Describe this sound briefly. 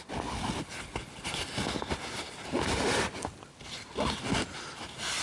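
Close whispering with rustling and handling of clothing and gear, coming and going in irregular bursts.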